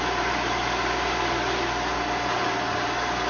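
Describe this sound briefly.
1954 Shopsmith running steadily as a drill press with a constant whine, its Forstner bit boring into a wooden bass body blank.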